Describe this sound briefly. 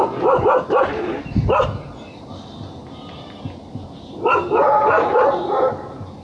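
Stray dogs barking.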